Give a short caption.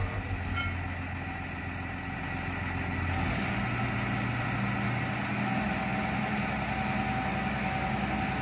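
A heavy vehicle engine running.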